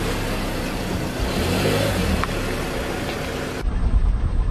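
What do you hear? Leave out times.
A car tyre rolling over bell peppers on asphalt and crushing them, with several sudden wet crunches over the car's low running noise.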